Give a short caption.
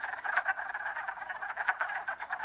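A breeding chorus of many male wood frogs chattering together in a spring pond: a dense, unbroken stream of short overlapping calls.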